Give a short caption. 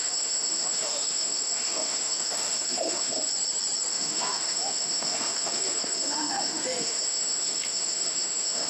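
Steady high-pitched drone of a forest insect chorus, with faint short squeaks and chirps scattered through it.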